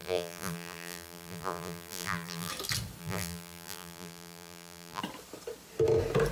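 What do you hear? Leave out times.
Mouthwash poured from a plastic bottle into a small paper cup.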